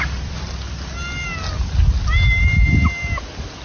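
A cat meowing twice: a short, slightly falling meow about a second in, then a longer, steady meow, with low thumping noise underneath.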